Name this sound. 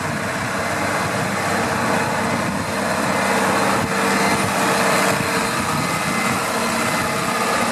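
tractor engine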